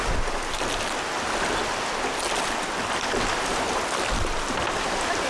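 Fast river water rushing and splashing around a drift boat as it is rowed through riffles, with oar splashes and a few low thumps.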